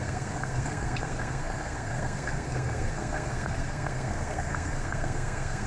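Breaded cauliflower pieces deep-frying in hot oil in a stainless steel pot: a steady bubbling sizzle with scattered small pops.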